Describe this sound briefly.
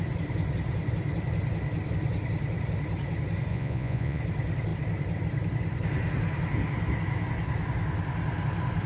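Train's diesel locomotive running with a steady low drone as it moves.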